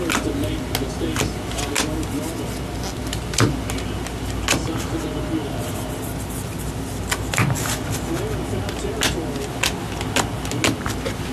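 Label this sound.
trading cards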